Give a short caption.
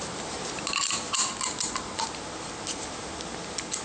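Metal parts of an ALPA camera adapter frame clicking and clinking as they are handled and worked with a small screwdriver.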